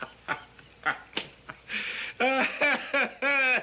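A man laughing. Soft chuckles die away over the first second or so, then two louder, drawn-out peals of laughter come in the second half.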